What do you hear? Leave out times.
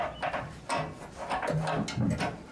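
Ratchet wrench clicking as it spins a new sacrificial anode rod down into its threaded port on top of a water heater tank. A few scattered clicks.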